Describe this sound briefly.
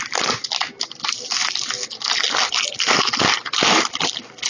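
Foil wrapper of a Bowman Baseball jumbo card pack crinkling and tearing as the pack is ripped open and handled.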